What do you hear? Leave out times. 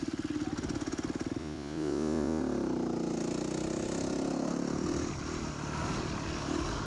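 Enduro dirt bike engine running under the rider, its pitch rising and falling as the throttle opens and closes, with a few short knocks from the bike over rough ground.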